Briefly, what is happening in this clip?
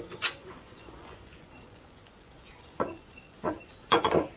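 Three spells of fast, rough, rhythmic scraping from hand tools working a knife blade, the loudest sound, with birds chirping and a steady high insect drone behind.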